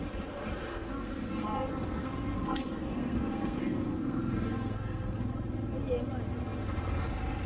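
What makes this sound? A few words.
motor scooter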